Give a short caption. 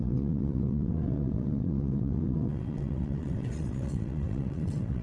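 Steady low rumble of an Airbus A380 cabin in cruise, from engine and airflow noise.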